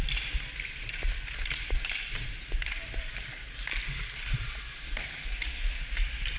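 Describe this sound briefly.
Hockey skate blades scraping and carving the ice in uneven strokes, with sharp clicks of sticks and puck, over a low rumble of wind and motion on the moving camera's microphone.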